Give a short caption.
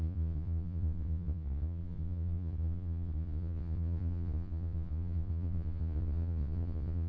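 Phoenix 920 Pro XP fiberglass bass boat running at speed: a steady, heavy rumble of wind on the microphone mixed with the outboard engine's drone and a faint steady hum.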